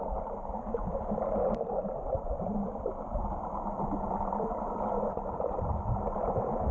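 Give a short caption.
Underwater sound heard through an action camera's waterproof housing: muffled churning and gurgling of water with irregular low thumps as the swimmer moves, over a steady low hum.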